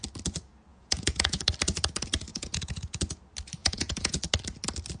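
Rapid typing on a computer keyboard: a quick, dense run of keystrokes that pauses briefly twice.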